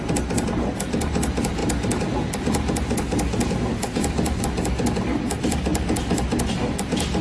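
Automatic PVC label dripping machine running, its multi-nozzle dispensing head moving over the mould: a steady low machine hum with rapid, regular ticking.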